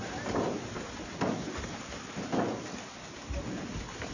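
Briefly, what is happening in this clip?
Water rushing and splashing as a load of large live fish is tipped out and slides down a metal chute into a lake.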